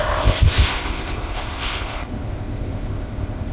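Brief rustling and scraping for about two seconds, with two soft bumps near its start, as bamboo stakes are set into the potting soil of a monstera's pot.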